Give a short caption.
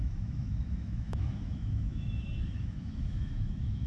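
Steady low rumble throughout.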